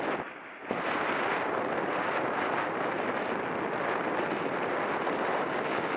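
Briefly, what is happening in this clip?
Wind rushing over a helmet-mounted action camera's microphone as a mountain bike rolls fast down a dirt track. The noise is steady.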